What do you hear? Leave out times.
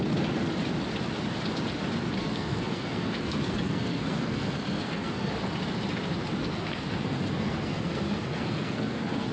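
Heavy rain pouring down steadily in a thunderstorm downpour, with a few sharp drip taps now and then.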